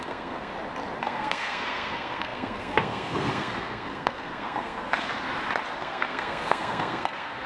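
Ice hockey skates scraping and carving on the ice, a steady hiss, cut by a string of sharp clacks from sticks and the puck striking as play comes in front of the net.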